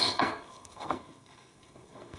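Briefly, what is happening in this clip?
Steel blade segments knocking and clinking against a wooden workbench and each other as they are handled and slid onto a steel wire cable, with short scrapes in between. The knocks come at irregular intervals.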